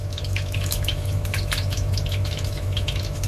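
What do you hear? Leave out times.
Hot oil sizzling in a frying pan with popped mustard seeds, curry leaves and dried red chillies, with irregular sharp crackles and pops scattered throughout: a tadka (tempering) frying. A steady low hum runs underneath.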